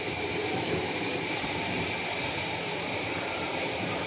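A steady, even hiss with no distinct knocks or stirring sounds standing out.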